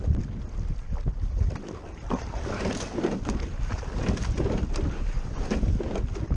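Wind rumbling on the microphone over water rushing along the hull of a double scull being rowed, with scattered sharp clicks.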